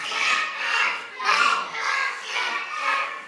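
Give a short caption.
Many young children's voices together.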